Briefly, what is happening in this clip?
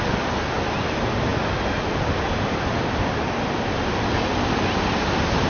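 Sea waves breaking on the shore, with wind, making a steady, even rush.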